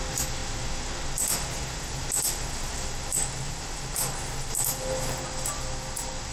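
Computer mouse button clicks, about ten single or paired clicks at irregular intervals of roughly a second, over faint room hum.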